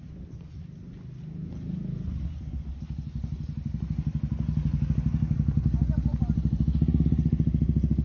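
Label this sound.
vehicle engine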